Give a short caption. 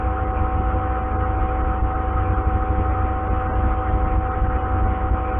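Steady electrical hum with several constant tones over a faint hiss, unchanging throughout.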